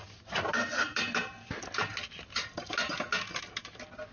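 Irregular clicking and metallic rattling as the thin metal gas tubes, thermocouple line and bracket of a water heater's new pilot assembly are handled and fitted into place.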